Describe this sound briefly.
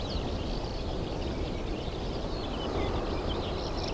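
Open-steppe ambience: many small birds chirping in short, high, overlapping calls over a steady low wind rumble.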